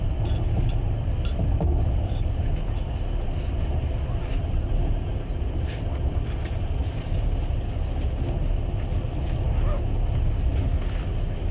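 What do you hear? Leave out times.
Passenger train running along the track, heard from inside the carriage: a steady rumble of wheels on rails.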